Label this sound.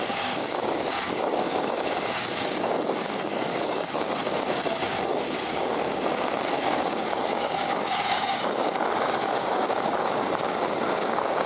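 jet engine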